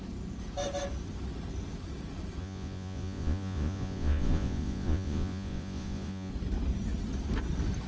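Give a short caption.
Diesel truck engine running steadily with road noise, heard from inside the cab while driving.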